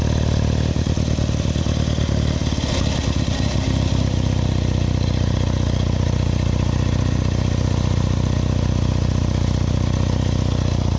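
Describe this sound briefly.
1920 Douglas motorcycle's flat-twin engine running steadily, with closely spaced firing pulses.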